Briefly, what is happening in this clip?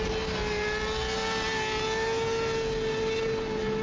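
A motorcycle engine held at high revs, its pitch creeping slowly upward.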